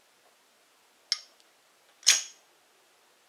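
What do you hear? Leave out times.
Ferro rod struck again and again with the spine of a knife, short sharp scrapes at an uneven pace.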